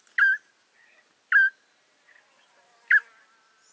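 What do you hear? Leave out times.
Small birds calling and singing in dry scrub.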